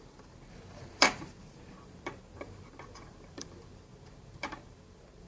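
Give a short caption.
Light clicks, taps and rubbing as a circuit board, solder wire and a soldering iron are handled and shifted on a tabletop.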